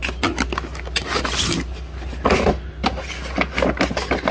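Cardboard firework boxes being handled and shifted: a run of short knocks, scrapes and rustles, with a louder thump about two and a half seconds in.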